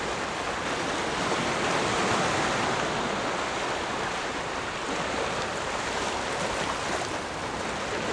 Small beach, Sound of the waves, Rode NT4+Zoom H4n
11 July 2012, ~09:00